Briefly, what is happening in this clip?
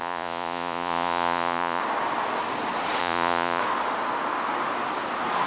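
Road traffic.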